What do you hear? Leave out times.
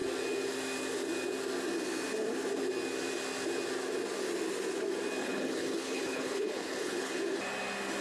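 Kärcher K3 Power Control electric pressure washer running with its round floor-cleaner attachment spraying water onto ceramic tile.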